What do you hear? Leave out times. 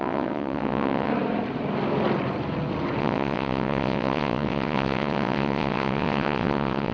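Several Yakovlev Yak-52s flying past in formation, their M-14P nine-cylinder radial engines and propellers droning, with the pitch sweeping up and down as the aircraft pass.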